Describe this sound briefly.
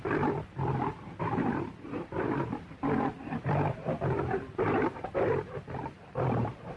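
Lion roaring and snarling over and over, as in a fight, on an old film soundtrack.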